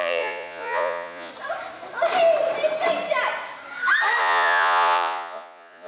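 Children's voices shouting and crying out without clear words, with a held shout about two seconds in and a long high-pitched scream about four seconds in.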